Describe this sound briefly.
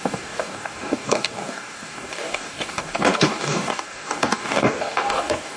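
A cardboard figure box being handled and worked at with a knife: irregular taps, clicks and scraping rustles of hands and blade on the cardboard, with a few sharper knocks.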